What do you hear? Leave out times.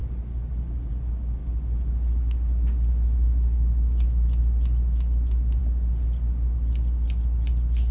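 Grooming shears snipping through a Bichon puppy's coat, in quick runs of crisp snips with short pauses between them. A steady low hum lies underneath.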